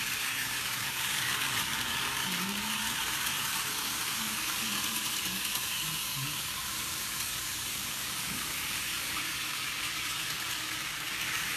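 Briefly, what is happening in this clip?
HO-scale Thomas model locomotive running around the track with its electric motor whirring and the cars' wheels rolling on the rails, a steady mechanical rush.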